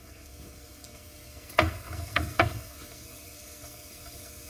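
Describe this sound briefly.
Cut pieces of dough dropped into hot oil in a small non-stick frying pan.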